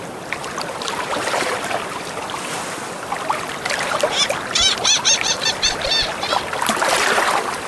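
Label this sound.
boat wake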